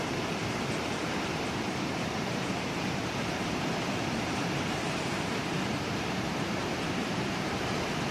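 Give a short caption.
Floodwater rushing through a swollen river past a broken concrete bridge: a loud, steady rush of churning water.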